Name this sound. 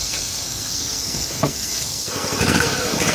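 orchard ambience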